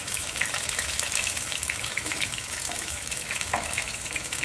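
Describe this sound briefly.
Baby potatoes frying in hot oil in a nonstick pan: a steady crackling sizzle, with a wooden spatula now and then scraping and knocking in the pan as the potatoes are turned.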